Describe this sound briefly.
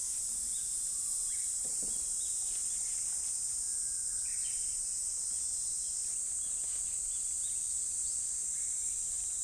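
Steady high-pitched chorus of summer insects.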